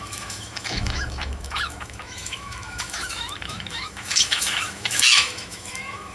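Budgerigars chattering with soft warbles and chirps, broken by two loud, harsh squawks, the first a little past halfway and the second about a second and a half later.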